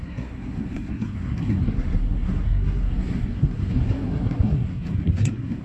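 Wind buffeting a phone's microphone: a loud, uneven low rumble that grows stronger about one and a half seconds in, with a brief tick near the end.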